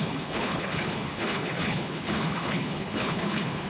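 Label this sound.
bag making machine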